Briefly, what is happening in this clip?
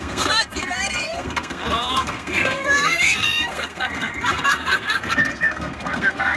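Riders screaming and laughing on a moving thrill ride, over a loud rushing rumble from the ride in motion.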